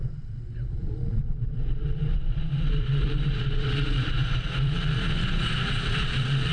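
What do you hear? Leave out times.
A car pulls away from a stop and accelerates.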